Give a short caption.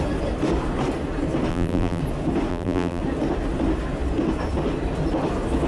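280 hp Walker diesel railmotor running along the track, heard from its front cab: steady engine and wheel-on-rail noise.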